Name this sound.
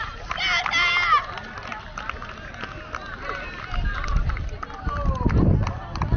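crowd voices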